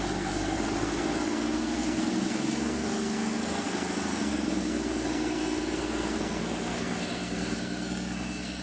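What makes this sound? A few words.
truck engine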